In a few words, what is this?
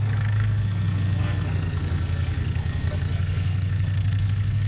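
4x4 engine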